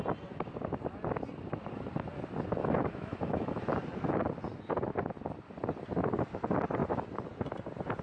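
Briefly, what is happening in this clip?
People's voices talking close by, over a steady wash of city street traffic from the boulevard below.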